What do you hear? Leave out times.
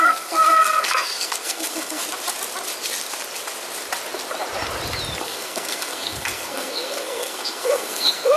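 Free-range chickens clucking.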